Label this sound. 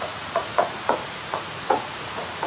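pen tapping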